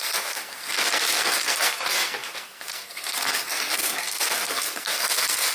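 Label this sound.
plastic packaging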